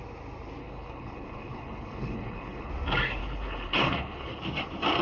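Steady road and engine rumble inside a moving car. In the second half come three harsh, noisy crunches about a second apart: a semi-truck sideswiping a taxi, its metal body panels scraping and crumpling as they are squeezed.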